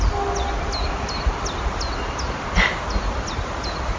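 A bird singing a short high note that drops in pitch, repeated two to three times a second and stopping near the end, over a low wind rumble on the microphone.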